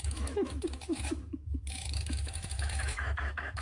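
Tabby cat eating a treat from a hand, with a quick run of short, low falling sounds about a second in, six or seven in a second and a half.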